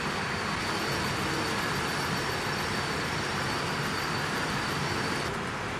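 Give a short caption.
Steady running noise of an HO-scale model railway hall: model trains rolling along the track under a constant hiss, with a faint steady high whine.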